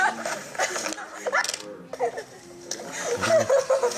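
Voices talking and laughing, played back through a laptop speaker, with a few clicks between them.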